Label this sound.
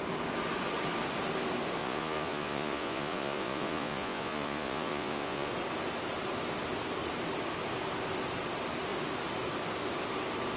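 metro train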